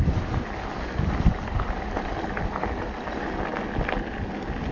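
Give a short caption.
Electric mountain bike rolling along a dirt forest track: steady tyre rumble and rattle from the bike.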